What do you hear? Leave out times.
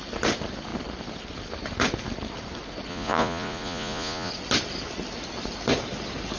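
Sharp blows of a hand tool at a steady chopping pace.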